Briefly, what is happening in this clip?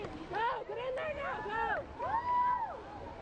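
Several voices shouting and calling out over each other in long, rising-and-falling yells, over a bed of water splashing from swimmers.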